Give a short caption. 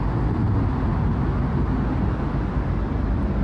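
Steady city street noise: a low rumble of traffic.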